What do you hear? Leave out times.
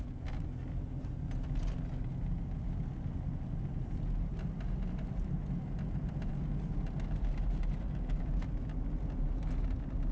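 Steady low road and engine rumble heard from inside a moving car, with a few short clicks here and there.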